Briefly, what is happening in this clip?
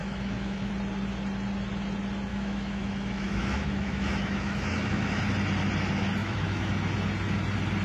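Fendt tractors' diesel engines pulling hard against each other in a tractor tug-of-war.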